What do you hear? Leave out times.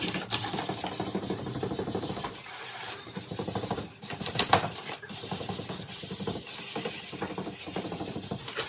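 Sanding on car bodywork: a rough, hissing rub that comes in strokes with short breaks.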